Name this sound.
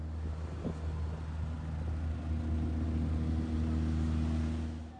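engine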